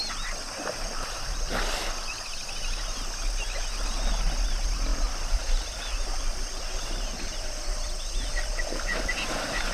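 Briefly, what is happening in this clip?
Hippos of a pod in the water calling several times with deep grunts and honks, over a steady high-pitched background chorus.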